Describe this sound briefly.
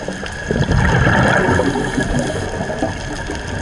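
Scuba diver breathing underwater through a regulator.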